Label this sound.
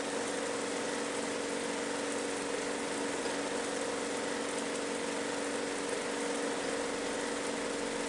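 lawn mower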